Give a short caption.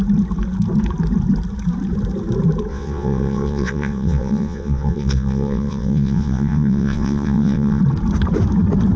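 Water sloshing and gurgling, recorded with the microphone underwater while snorkeling: a steady, muffled low rumble with scattered faint clicks.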